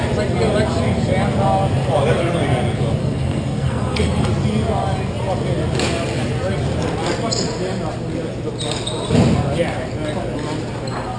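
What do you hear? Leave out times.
Hockey rink ambience in a large echoing hall: distant players' voices, a steady low hum, and scattered knocks of sticks and puck on the rink floor.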